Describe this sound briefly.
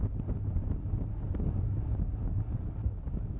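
Wind buffeting a bicycle-mounted GoPro's microphone while riding at speed in a group: a loud, steady, low rumbling flutter.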